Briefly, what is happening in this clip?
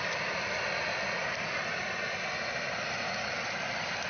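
Handheld weed-burner torch burning with a steady jet-like rush of flame.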